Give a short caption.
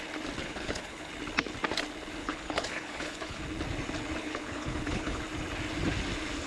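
Mountain bike rolling along a dirt trail: tyre noise with scattered clicks and rattles from the bike, over a steady hum.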